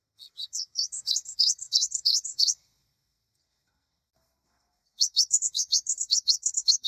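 Cinereous tit (gelatik batu) singing two bursts of quick, rising, high notes, about six a second, each burst lasting over two seconds.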